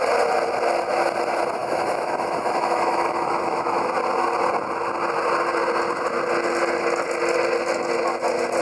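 Class 91 electric locomotive 91131 and its Mark 4 coaches rolling past along a platform: a steady hum from the locomotive's electrical equipment over continuous wheel-on-rail noise.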